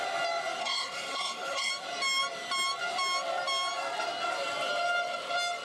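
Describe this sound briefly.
Horns honking over a noisy celebrating crowd of football fans.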